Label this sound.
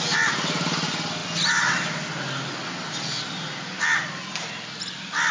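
crow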